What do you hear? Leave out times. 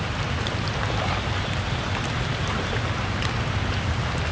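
Steady rain falling on wet ground and stones, with scattered sharp drop ticks throughout.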